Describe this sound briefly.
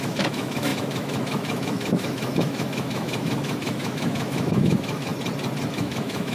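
A small fishing boat's engine running steadily.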